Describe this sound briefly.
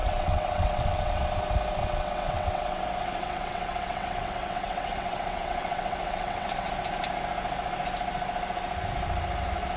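A steady mechanical hum.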